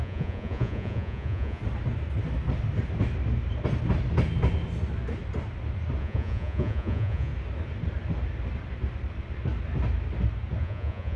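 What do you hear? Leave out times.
Express train running on the track, heard from aboard.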